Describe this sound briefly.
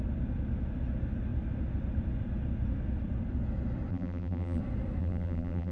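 Steady low rumble of a vehicle driving.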